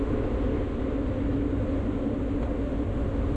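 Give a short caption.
Steady low rumble of wind buffeting the camera microphone and road noise while riding an electric bicycle.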